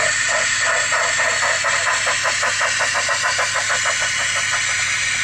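Model steam locomotive's DCC sound decoder playing steam chuffs through its speaker. The chuffs quicken steadily as the loco picks up speed, then stop about three and a half seconds in, leaving a steady hiss of steam.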